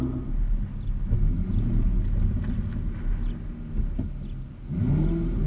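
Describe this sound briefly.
Ford Mustang SVT Cobra's V8 driving under way with heavy wind and road noise on the outside-mounted microphone, holding a steady cruise.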